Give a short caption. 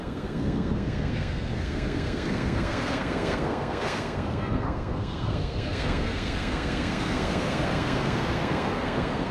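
Ocean surf breaking and foaming in the shallows close to the microphone, with wind buffeting the microphone.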